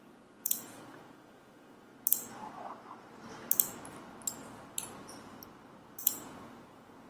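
Computer mouse clicking: about six faint, sharp clicks at irregular intervals as points are placed one by one with a CAD spline tool.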